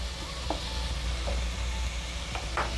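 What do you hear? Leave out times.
Diced tomato scraped off a plastic cutting board into a pan of frying onions.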